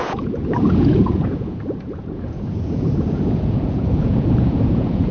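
Sea ambience: a hiss of surf that cuts off abruptly under half a second in, giving way to a muffled, low water rumble.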